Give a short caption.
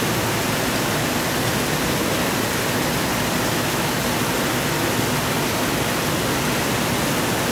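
Steady, unbroken rushing noise spread evenly from low to high pitches, with no changes or separate events.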